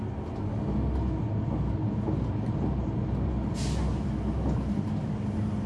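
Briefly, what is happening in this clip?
The Caterpillar C9 diesel engine of a 2004 Neoplan AN459 articulated transit bus running under way, heard from the back of the cabin.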